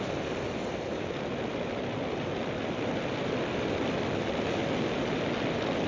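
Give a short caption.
Steady rush of wind mixed with the engine and propeller drone of a small light aircraft in flight, heard from the exposed airframe.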